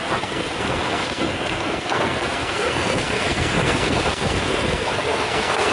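Choppy waves of the flooded reservoir splashing and washing against rocks and a concrete wall, with wind buffeting the microphone as a low rumble.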